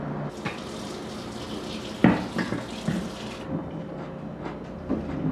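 Kitchen tap running for about three seconds, with metal utensils clanking as someone rummages through a cutlery drawer. The loudest clank comes about two seconds in, and there is more rattling near the end.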